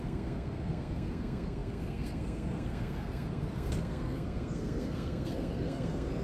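Steady low rumbling outdoor background noise with a few faint light ticks.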